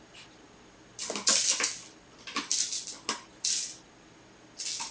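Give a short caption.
A kitten scratching and rustling: a few short groups of scratchy, hissy noise with some sharp clicks, against a quiet room.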